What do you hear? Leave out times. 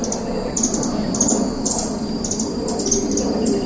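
Tropical forest ambience.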